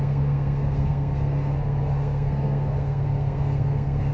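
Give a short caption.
Double-decker bus's diesel engine heard from inside the bus.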